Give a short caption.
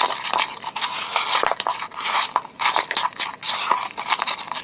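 A thin metal tool stirring thick gypsum plaster paste in a thin plastic cup, with rapid scraping and clicking against the cup's walls and bottom.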